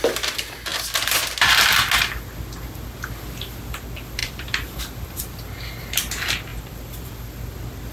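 Parchment paper crinkling and rustling under hands folding strips of puff pastry dough over a filling, loudest in the first two seconds or so, then faint scattered rustles and small taps.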